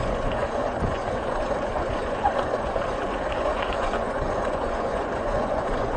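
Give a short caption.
Tyres rolling steadily over a loose gravel track, with wind rushing over the camera microphone.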